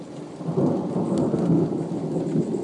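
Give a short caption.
A roll of thunder rumbling.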